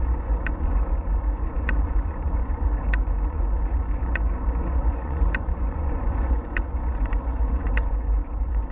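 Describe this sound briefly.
Steady wind rumble and rolling noise from a bicycle moving along a paved trail, picked up by a GoPro camera's microphone.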